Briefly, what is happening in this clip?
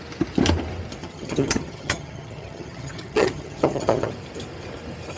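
Twin outboard motors idling at low speed, a steady low hum under irregular knocks and clunks of gear and tow line on the boat's deck.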